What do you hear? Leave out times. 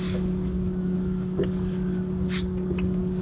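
Steady low hum of a bass boat's electric trolling motor, holding one pitch throughout, with faint scattered clicks and a few short swishes.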